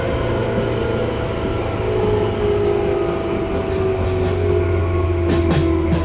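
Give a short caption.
Tobu 9000-series electric train with armature-chopper control, heard inside a motor car: the traction-motor and gear whine falls steadily in pitch as the train slows, over steady, unchanging chopper tones and low running rumble.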